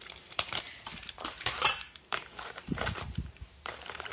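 Handling noise: metal tools and driver bits clicking and clinking against a tool belt and its pouches. There is a brighter metallic clink about two seconds in and a few dull knocks soon after.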